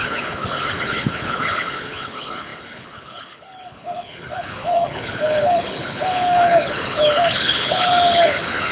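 Wild birds calling in a marsh: small birds chirp throughout over a steady high hiss. From about three and a half seconds in, a bird gives a series of clear low cooing notes, several of them stepping up or down in pitch.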